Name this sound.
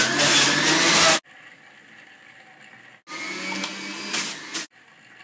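juicer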